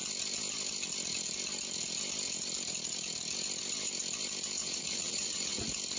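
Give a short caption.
Gasoline chainsaw running steadily.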